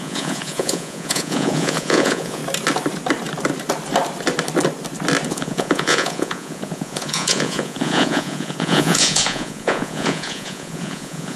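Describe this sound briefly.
Irregular small metallic clicks and scrapes as screws are worked back into a stainless-steel hose union tap box.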